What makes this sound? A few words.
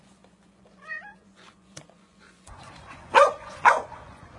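dog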